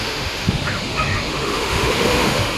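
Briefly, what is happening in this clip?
Small waves washing in on a sandy beach, swelling and easing, with wind rumbling on the microphone.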